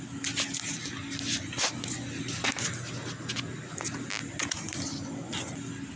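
Steady low machine hum, with a scatter of sharp clicks and taps over it, the two loudest about one and a half and two and a half seconds in.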